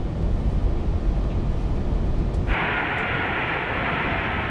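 Airbus A380-800 on short final: a steady low rumble of airflow and engines in the cockpit. A bit under three seconds in, the sound switches abruptly to an even, steady hiss, the jet noise of the approaching A380 heard from outside.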